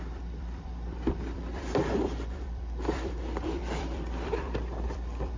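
Cardboard box of a diecast model car handled and turned over on a table: hands rubbing and sliding on the cardboard, with a couple of light knocks, the loudest about one and a half seconds in, and small clicks after.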